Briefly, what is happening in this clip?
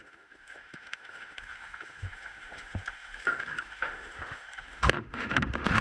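Underwater sound through an action camera's housing: muffled water rushing and gurgling in uneven surges, with a few sharp clicks and knocks.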